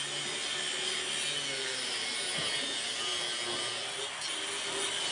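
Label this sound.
angle grinder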